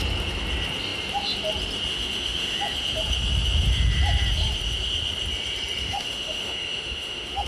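Common cuckoo calling its two-note "cuck-oo", the second note lower, faint and repeated about five times at roughly one-and-a-half-second intervals.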